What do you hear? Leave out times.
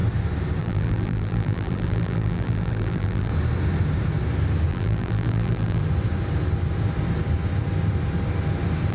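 Steady cockpit noise of an Airbus A320 rolling on the ground after landing: a loud low rumble with hiss above it and faint steady tones running through it.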